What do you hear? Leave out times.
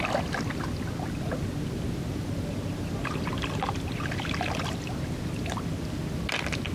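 Shallow muddy water faintly sloshing and trickling as hands grope through it and legs wade, in short irregular splashy spells, with a couple of sharp clicks.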